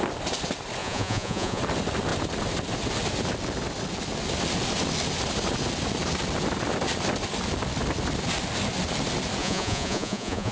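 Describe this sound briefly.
Wind rushing over the microphone held out of a moving train's window, with the train's running noise underneath.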